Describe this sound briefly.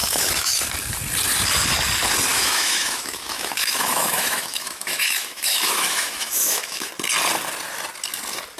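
Hockey skate blades carving and scraping on outdoor ice, with the stick blade clicking against the puck and ice during stickhandling: many sharp clicks over continuous scraping.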